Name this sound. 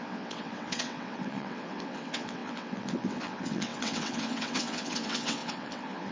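helmet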